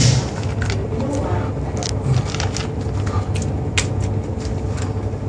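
Shih Tzu eating dry kibble from a plastic bowl: irregular crunches and clicks as it bites and chews, about two a second.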